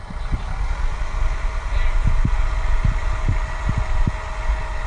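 Kubota compact tractor's diesel engine idling, played back through computer speakers, with a steady low rumble and about eight irregular low thumps.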